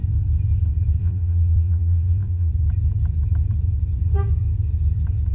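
Steady low rumble, with a run of light clicks in the middle as dashboard switches on the Rover 3500 police car are tried one after another, and a brief faint tone about four seconds in.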